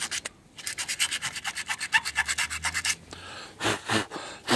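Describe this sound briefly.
150-grit sandpaper rubbed by hand on a scooter's painted frame tube, in quick back-and-forth strokes in several spells with short pauses. It is scuffing off the edges of chipped paint so the touch-up enamel will stick.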